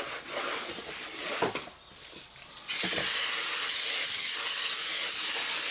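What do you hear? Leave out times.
A rag rubbing over a new steel brake disc.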